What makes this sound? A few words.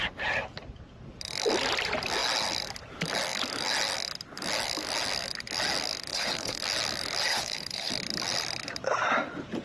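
fishing reel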